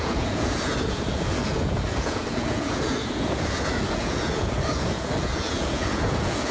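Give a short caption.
Intermodal freight train passing close by: a steady heavy rumble with rapid, repeating clacking of steel wheels over the rail joints.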